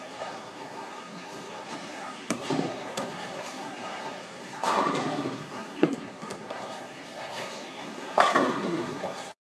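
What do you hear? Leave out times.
Tenpin bowling alley noise with voices in the background.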